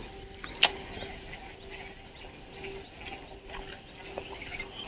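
Mostly quiet, with one sharp click a little under a second in.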